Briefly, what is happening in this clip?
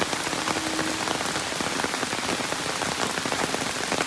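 Steady rain falling, a dense, even patter of countless drops on surfaces.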